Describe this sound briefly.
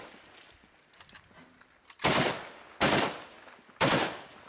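Belt-fed machine gun firing close by in rapid automatic bursts.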